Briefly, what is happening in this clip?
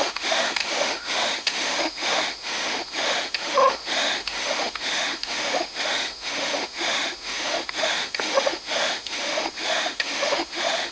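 Bow drill being worked for a friction fire.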